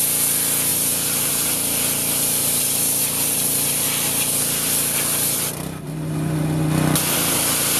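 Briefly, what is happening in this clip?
Subaru-engined gas pressure washer running, its 40-degree tip spraying a shad to blast off the scales.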